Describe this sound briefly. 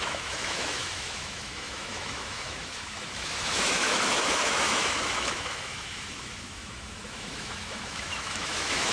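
Small waves washing onto a pebbly shore.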